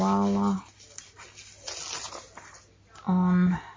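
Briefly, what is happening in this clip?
A paper sticker being peeled off its backing sheet.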